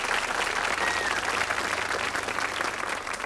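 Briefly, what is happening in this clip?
Studio audience applauding.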